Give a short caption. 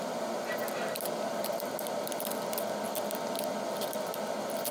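Scissors snipping thin aluminum can sheet into strips and small squares: a scatter of short, sharp clicks, irregularly spaced, over a steady low hum.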